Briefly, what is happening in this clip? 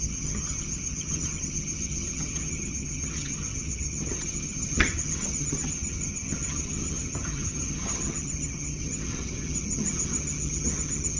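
Night insects, crickets, trilling steadily in a continuous high, fast-pulsing chorus, with a lower steady insect tone beneath it. Underneath runs a low rumble of footsteps and handheld camera movement.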